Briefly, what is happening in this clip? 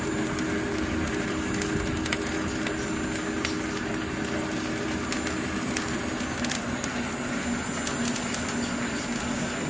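Welly Puffing Machine S-3 grain snack extruder running steadily while puffing brown rice through a flat nozzle: a constant motor and screw hum under a dense noise.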